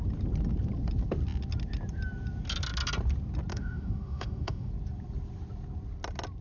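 Wind rumbling on the microphone on an open boat, with scattered light clicks and two short high chirps; it fades out near the end.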